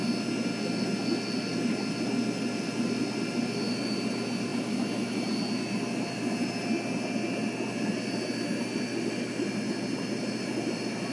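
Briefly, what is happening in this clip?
Steady droning hum and hiss of aquarium equipment, with a few faint high whining tones, unchanging throughout.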